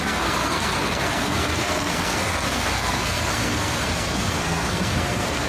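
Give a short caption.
Steady indoor background din with faint voices of people talking in the background.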